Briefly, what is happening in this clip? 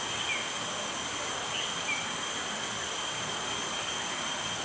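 Steady high-pitched drone of insects, with several tones held together.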